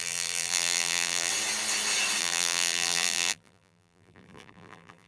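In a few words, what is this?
welder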